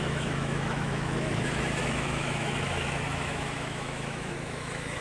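A small engine running steadily at an even idle, making a low, unchanging hum over a steady background din.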